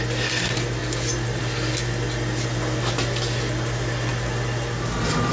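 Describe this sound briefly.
Plastic cover of a small single pole double throw relay being worked off and the relay handled: a few small sharp plastic clicks.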